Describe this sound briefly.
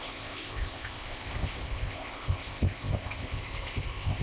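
Small rock waterfall trickling and splashing steadily into a koi pond, with irregular low rumbles underneath.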